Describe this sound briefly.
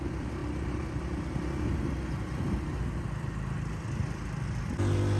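Small motorcycle engine running steadily while riding, with wind rushing over the microphone.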